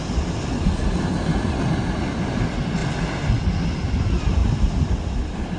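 Wind buffeting the microphone in a steady low rumble, over small waves washing against the rocks of the shore.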